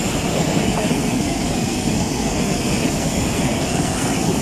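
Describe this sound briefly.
Water rushing steadily over a low weir, with wind rumbling on the microphone.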